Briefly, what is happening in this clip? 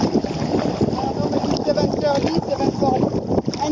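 Wind buffeting the microphone and choppy water washing against a kayak's hull as it is paddled, a steady rush throughout.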